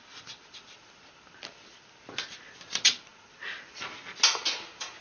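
A cat rolling and pawing on carpet against a skirting board: irregular scratchy rustles and light taps of claws and fur, loudest about three seconds in and again a little after four seconds.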